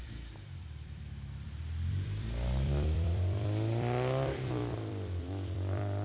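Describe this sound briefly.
Honda Civic Si's four-cylinder engine idling steadily.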